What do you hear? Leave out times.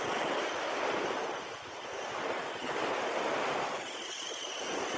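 Radio-controlled car running on beach sand.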